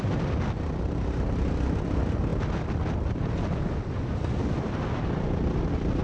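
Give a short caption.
Go-kart engine running under load on a track, heard from the driver's seat.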